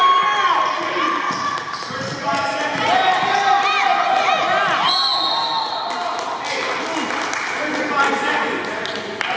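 A basketball being dribbled and bounced on a gym's wooden court during a youth game, amid children's and spectators' voices and calls.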